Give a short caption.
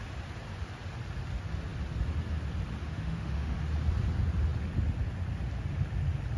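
Fountain water splashing steadily from the pool's jets and spilling over the basin edge.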